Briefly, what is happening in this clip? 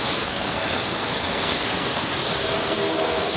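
Tornador compressed-air cleaning gun spraying a mix of rubbing alcohol, blue Windex and water over an amplifier circuit board to blow out solder debris and crud.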